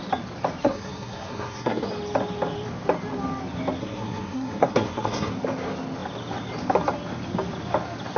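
Rain dripping during a thunderstorm: irregular sharp ticks of drops striking a hard surface, a few a second.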